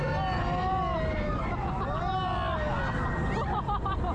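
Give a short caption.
Many overlapping voices of riders shouting and calling out on a fast-moving fairground thrill ride, over a loud, steady rumble of the ride and the rush of air past the microphone.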